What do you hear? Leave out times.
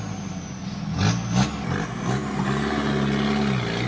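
UAZ off-roader's engine, heard from inside the cab, revving up and down again and again as it works through deep swamp mud.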